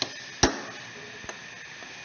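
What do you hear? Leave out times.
A hammer strikes a punch set on a cast-iron Bridgeport mill yoke, marking the spot to drill for an oil line.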